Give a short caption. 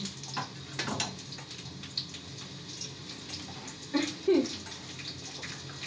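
Water running from a tap with small clinks, as when washing something at a kitchen sink.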